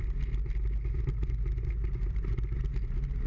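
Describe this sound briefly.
Steady engine and road-and-wind noise of a vehicle driving slowly, picked up by a camera mounted outside on its front fender, with heavy low rumble from wind on the microphone.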